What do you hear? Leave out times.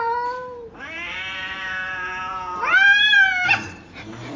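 Cats caterwauling in a face-off.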